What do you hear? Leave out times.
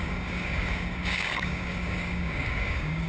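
Jet ski engine running steadily under wind and water spray, with a few sharp knocks as it crosses waves.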